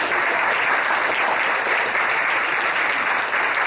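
Congregation applauding: many hands clapping together, steady and even.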